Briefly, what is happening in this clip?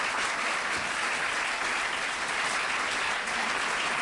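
Audience applauding.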